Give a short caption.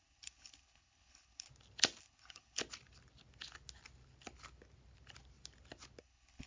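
Soft mint-green putty being pressed and peeled out of a plastic compartment mould and squeezed by hand: irregular sticky clicks, crackles and pops.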